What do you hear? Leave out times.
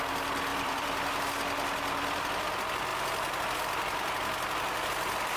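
Farm tractor engine running steadily while driving a PTO-powered propeller, with the prop churning and splashing the water.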